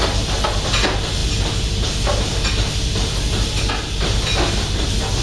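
Milking-parlour machinery running while goats are milked: a steady hum and hiss of the milking vacuum, with scattered short clicks.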